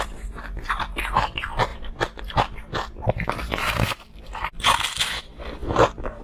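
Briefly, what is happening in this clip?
Close-miked biting and chewing of foamy, rainbow-dyed ice: a dense run of crisp crunches.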